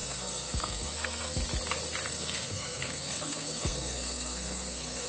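Meat sizzling with a steady hiss in a pressure cooker pot, while a plastic sachet of tomato sauce crinkles and crackles as it is squeezed out into the pot.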